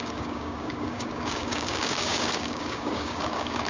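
Clear plastic bag crinkling and rustling as a helmet is unwrapped from it, loudest about two seconds in.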